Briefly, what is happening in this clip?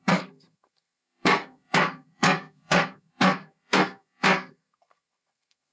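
Nine sharp knocks, each with a short ring: two close together.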